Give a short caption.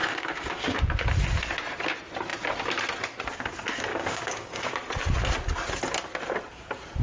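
Paper wrapping crinkling and rustling as it is unfolded by hand from around a book, with a few dull thumps as items are handled and set down.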